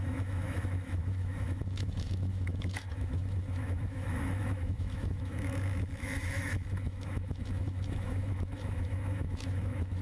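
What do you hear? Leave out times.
Steady low wind rumble buffeting a bicycle-mounted camera's microphone while riding in a racing pack at about 20 mph, with a few short clicks.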